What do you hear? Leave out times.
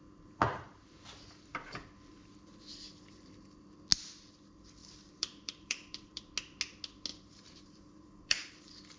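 A wire whisk beating eggs in a small metal bowl.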